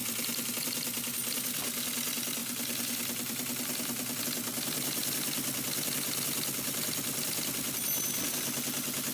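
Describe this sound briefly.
Teletype Model 33 KSR terminal running, giving a steady motor hum with a constant mechanical whir from its drive mechanism.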